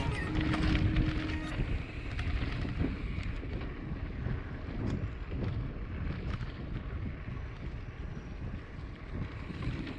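Wind buffeting the camera microphone on a mountain bike riding a dirt trail, with the rumble and rattle of tyres and frame over rough ground. It fades out near the end.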